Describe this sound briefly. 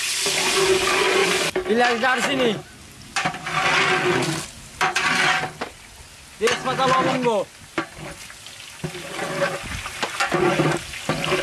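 Sliced onions and whole spices sizzling in hot oil in a large aluminium pot.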